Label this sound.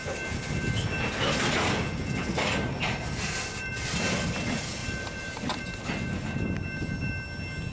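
freight train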